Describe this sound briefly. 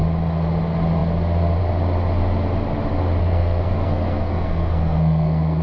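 John Deere 6620 tractor's six-cylinder diesel engine running, heard from inside the cab.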